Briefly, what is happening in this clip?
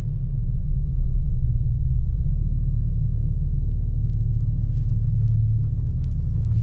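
A loud, deep, steady rumbling drone from the soundtrack.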